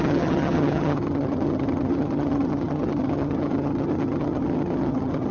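Performance powerboat's engines running steadily at speed: a constant drone under a rush of wind and water, which thins out about a second in.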